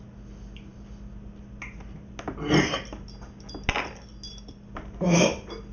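A man choking and coughing hard: three loud coughing fits about two and a half seconds apart, the last the longest, with a strained, falling gagging voice. A few small clicks come before the first cough.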